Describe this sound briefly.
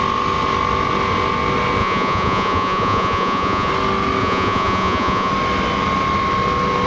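Industrial boiler-house plant running: a boiler's burner and its fan motor giving a loud, steady mechanical noise with a constant high whine over it.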